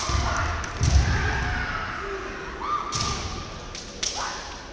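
Kendo sparring on a wooden gym floor: bamboo shinai clacking against each other and the armour in sharp clicks, heavy stamping thuds from the fighters' footwork, the loudest about a second in, and short sharp kiai shouts a few seconds in, echoing in a large hall.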